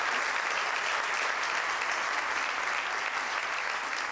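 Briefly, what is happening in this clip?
An audience applauding, a dense crowd of hand claps that slowly dies down.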